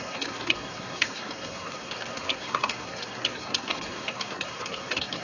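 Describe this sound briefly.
Water trickling steadily.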